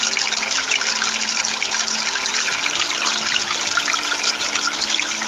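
Water trickling and splashing down the stones of a concrete and natural-stone tabletop fountain into its pool, a steady small-fall patter.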